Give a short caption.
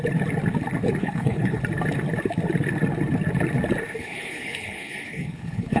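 Scuba diver breathing through a regulator, heard underwater: two long rushes of bubbling, gurgling exhaled bubbles.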